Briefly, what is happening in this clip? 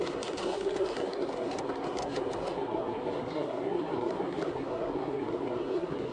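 Class 66 locomotive's EMD two-stroke V12 diesel engine heard from inside the cab, running under power over the rails.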